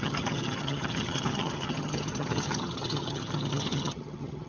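Stream of wort running from the BrewZilla's stainless steel spigot into a glass carboy, filling the fermenter; the flow cuts off suddenly about four seconds in.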